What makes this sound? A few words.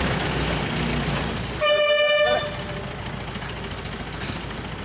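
vehicle horn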